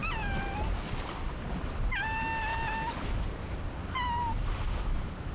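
A cat meowing three times: a short call, a longer drawn-out one, then a brief one, over a steady low rumble of wind on the microphone.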